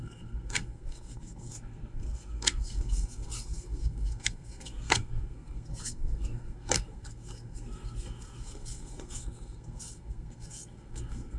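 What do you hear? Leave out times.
A stack of baseball cards being flicked through by hand: faint rubbing of cardboard sliding over cardboard, with irregular soft clicks and snaps as single cards are pulled off and placed on another stack.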